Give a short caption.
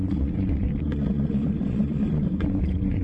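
Loud, steady wind rumble on a bike-mounted action camera's microphone while riding, with road and tyre noise.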